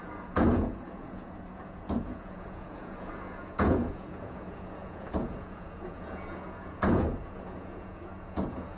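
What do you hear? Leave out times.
Swing check valves on a NIFTE thermofluidic pump slamming with sharp clacks as they snap open and shut.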